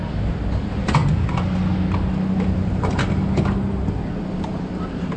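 Gas pump dispensing fuel into a plastic gas can: a steady hum over a low rumble, with a few sharp clicks as the nozzle is handled and hung back on the pump.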